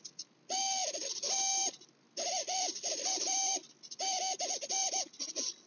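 Two small hobby servo motors whining in repeated bursts of about a second, with short gaps between, as they swing back and forth following the tilt of a Wii Nunchuck. These servos are pretty noisy, with some jitter.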